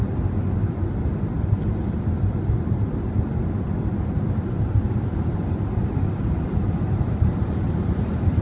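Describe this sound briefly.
Road noise inside a car cruising on a freeway.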